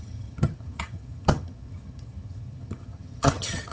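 Several short, sharp clicks and taps at irregular intervals, about six in all, from small hard objects being handled, over a faint low electrical hum.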